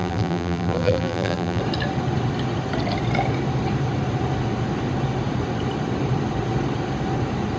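Cold water poured from a graduated cylinder into a foam cup: faint trickling with a few small clicks in the first few seconds, over a steady room hum.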